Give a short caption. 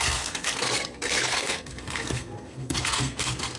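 Plastic snack wrappers and a plastic bag crinkling as they are handled and dropped into a clear plastic container, in a dense, irregular rustle.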